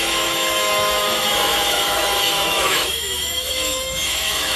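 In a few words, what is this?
machine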